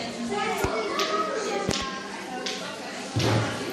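Children's voices echoing in a large hall, with three sharp knocks in the first two seconds and a louder thump near the end.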